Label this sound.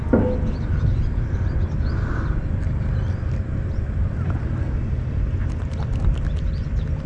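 outdoor ambience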